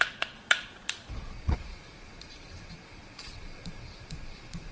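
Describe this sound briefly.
A quick run of sharp clicks.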